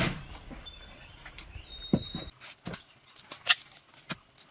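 Wet clay being handled: a few scattered soft thumps and clicks as lumps of mud are scooped from a basin and dropped into a wooden hearth frame, the sharpest a little before four seconds in.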